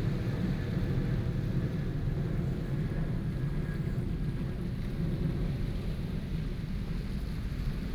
溪口, 淡水區, New Taipei City - On the coast
On the coast, The sound of the waves, Aircraft sound
21 November 2016, 16:07